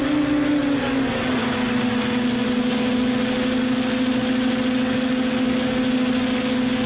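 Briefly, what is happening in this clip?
DJI F450 quadcopter's brushless motors and propellers humming steadily, heard from the camera mounted on the frame.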